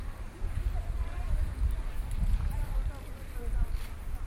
都歷遊客中心, Chenggong Township - in the Visitor Center
in the Visitor Center, Tourists
Chenggong Township, Taitung County, Taiwan, 6 September 2014